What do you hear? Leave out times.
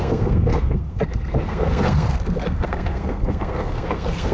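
Sea water splashing and slapping against a stand-up paddleboard as it is paddled, over a steady low rumble of wind on the microphone.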